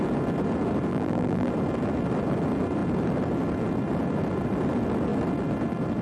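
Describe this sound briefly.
Parrot Disco fixed-wing drone's electric motor and pusher propeller running steadily under climbing power, a steady whine over loud rushing air noise.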